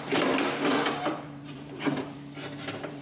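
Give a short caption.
A BMW E46 cable-type window regulator being wrestled out through the steel door shell: irregular scraping and rubbing with short knocks and rattles as its rails and cable catch on the door's sheet metal. A steady low hum runs underneath.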